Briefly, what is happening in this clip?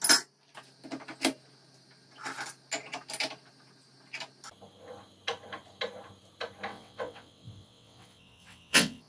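Metal tools being handled on a milling machine table: a string of light clicks, taps and clinks.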